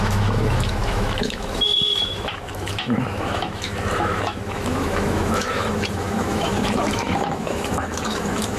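Wet squelching and smacking of rice and curry being mixed by hand on steel plates and eaten, with many small clicks of fingers and food against the metal. A brief ringing tone sounds about one and a half seconds in.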